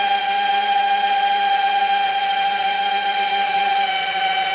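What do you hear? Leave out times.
Compact right-angle electric drill spinning up to a steady whine as a small needle-tip bit drills a pilot hole into a broken steel exhaust manifold stud.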